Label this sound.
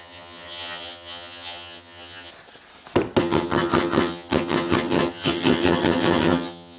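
sewing machine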